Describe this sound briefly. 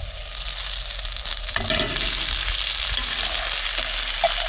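Burger patties sizzling in a frying pan on a camp stove.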